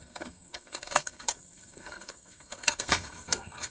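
Hard plastic clicks and knocks from an Epson L360 printer's casing being handled and worked apart by hand: a string of sharp snaps and taps, loudest about three seconds in.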